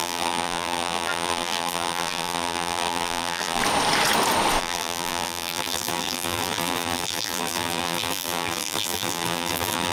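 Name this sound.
soil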